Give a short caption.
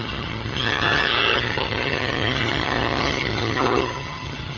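Duratrax Evader EXT2 RC truck's 3930kv brushless motor whining, its pitch sliding up and down as the truck speeds up and slows.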